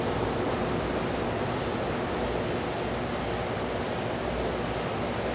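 Steady, even hiss of background noise with no separate events, and a faint low steady hum beneath it.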